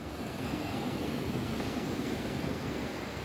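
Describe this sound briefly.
Sea waves breaking and washing up a sandy beach.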